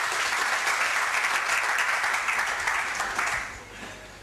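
An audience applauding steadily, the clapping dying away about three and a half seconds in.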